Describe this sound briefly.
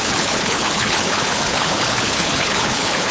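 Rain falling steadily, an even wash of many small drops that does not change.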